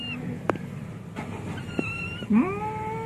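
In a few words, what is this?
cat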